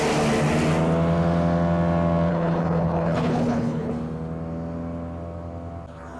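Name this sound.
wood chipper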